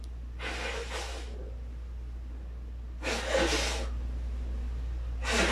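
Three breaths close to the microphone, each about a second long and a couple of seconds apart, over a faint low steady hum from a Lasko box fan running.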